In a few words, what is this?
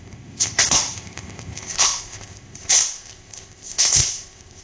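adhesive tape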